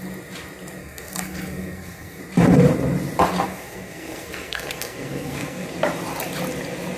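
Cookware being handled on the stove: one loud clatter of a pot and utensil a little over two and a half seconds in, a smaller knock just after, then a few light taps.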